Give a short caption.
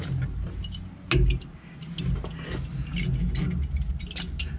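Rubber oil cooler hoses and their metal hose clamps being handled and worked onto the pipe fittings.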